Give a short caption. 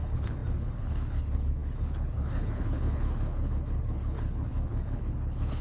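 Fishing boat's engine running with a steady low drone, wind on the microphone and water around the hull.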